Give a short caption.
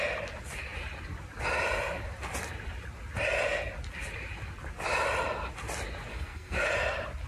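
A woman breathing hard during exercise.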